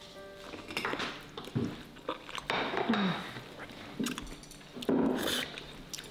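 Plates and cutlery clinking at a meal table, with close chewing and eating sounds in three louder noisy bursts.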